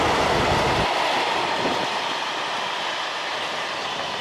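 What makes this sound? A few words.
freight train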